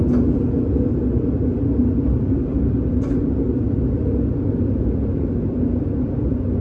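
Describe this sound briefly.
Diesel railcar running on jointed track, heard from inside the cab: a steady engine and transmission drone with wheel rumble and a few rail-joint clicks.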